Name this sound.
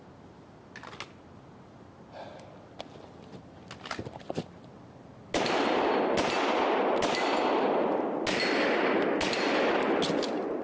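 pistol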